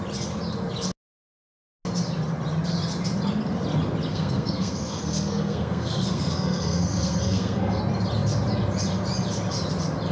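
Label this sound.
birds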